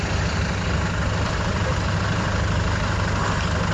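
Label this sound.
diesel engine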